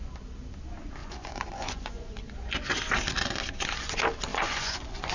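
A picture-book page being turned by hand: paper rustling and crinkling in a run of quick, sharp bursts, the loudest about three seconds in.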